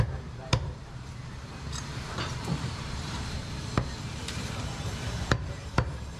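Butcher's cleaver chopping goat meat on a wooden log chopping block: sharp single chops about a second apart, several in quick succession near the start and more spread out later. Steady low market hum underneath.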